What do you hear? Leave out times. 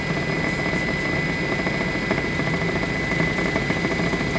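Steady drone of a news helicopter's engine and rotors, heard from on board the aircraft, with a thin steady high tone over it.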